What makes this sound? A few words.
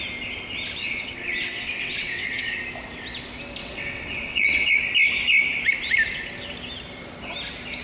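bird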